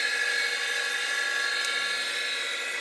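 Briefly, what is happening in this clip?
Surface grinder running with a steady high-pitched whine from its spindle and wheel, grinding steel test blocks held on its magnetic chuck.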